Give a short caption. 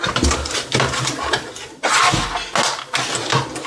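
Irregular plastic clicks, taps and light rattles of a Lenovo ThinkPad X230T keyboard being handled, reconnected and pressed down into place in the laptop's top case.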